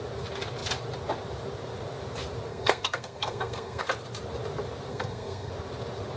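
Plastic housing of an HP Officejet R80 scanner being handled by hand: scattered clicks and taps, most of them bunched together about two and a half to three and a half seconds in, over a steady low hum.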